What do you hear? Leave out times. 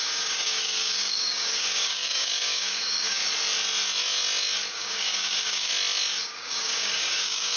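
Steel knife blade being ground on a motor-driven abrasive grinding wheel: a harsh, continuous grinding hiss over the steady hum of the electric motor. It breaks off briefly several times as the blade is lifted from the wheel.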